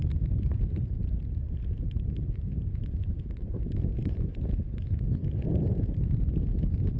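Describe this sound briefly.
Wind rumbling on the microphone of a camera riding on a moving bicycle, with tyre noise from a wet road: a steady low rumble.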